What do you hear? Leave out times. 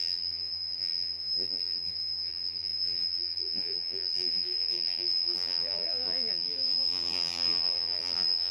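An insect's steady high-pitched whine runs without a break.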